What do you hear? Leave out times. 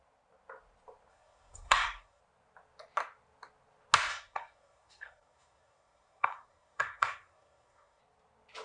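Plastic lipstick tubes being capped and set down on a wooden tabletop: a series of sharp clicks and knocks, irregularly spaced.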